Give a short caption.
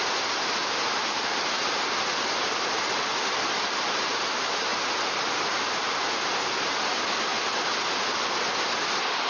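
Steady rush of the Salto Grande waterfall on the Paine River, falling water and spray.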